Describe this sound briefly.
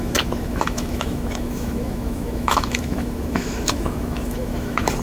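A metal spoon scooping snow and packing it into plastic ice-pop moulds.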